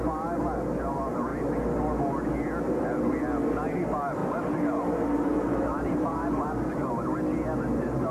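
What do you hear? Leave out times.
A field of modified stock cars running together behind the pace car: a steady, droning mass of engine noise with indistinct voices over it, dull and muffled like an old videotape recording.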